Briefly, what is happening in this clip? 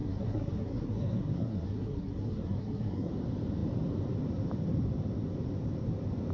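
Steady road noise of a car driving at speed on the highway, heard from inside the cabin: an even low rumble of tyres and engine.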